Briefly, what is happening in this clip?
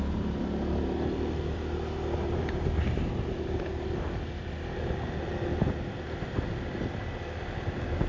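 Honda scooter riding along a road: its small engine running steadily under the rider, with tyre and wind noise on the microphone.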